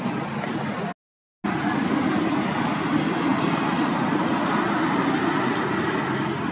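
Steady rushing background noise with no distinct calls. It drops out to silence for about half a second a little over half a second in, where the footage is cut, and comes back slightly louder.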